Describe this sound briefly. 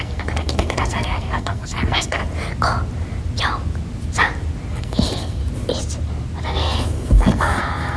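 A young woman whispering softly on and off, over a steady low hum.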